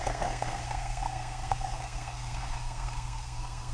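Sparkling water poured slowly from a can into a glass over ice, fizzing and splashing. A faint pitch rises as the glass fills.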